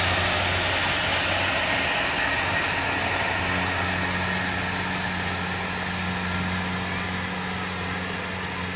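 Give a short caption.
Kubota combine harvester's diesel engine running steadily with a low hum, under the noise of its cutting and threshing gear as it harvests rice.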